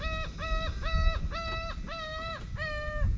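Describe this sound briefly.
A bird calls a quick series of about ten short, level-pitched, harsh notes, after a single rising note.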